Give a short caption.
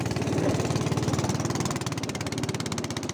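Small boat engine running steadily with a rapid, even chugging.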